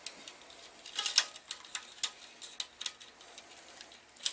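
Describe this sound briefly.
Tennis string being woven by hand over and under the main strings of a racket on a stringing machine: light ticks of string against string.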